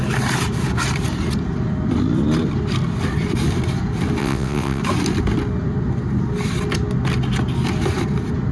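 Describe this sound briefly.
Hot Wheels cardboard-and-plastic blister packs being handled and slid about on a display rack, with scattered light clicks and scraping, over a steady low background hum.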